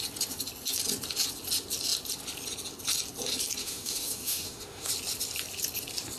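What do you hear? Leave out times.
Gloved hands rolling small cornstarch dough balls between fingers and palms and dusting them in cornstarch powder: soft rubbing and rustling of the gloves.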